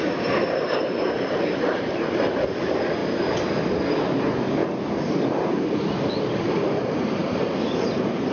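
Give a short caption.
Cessna Citation 650 business jet's twin TFE731 turbofans at takeoff power as it climbs away: a loud, steady roar with a thin high whine that slowly falls in pitch.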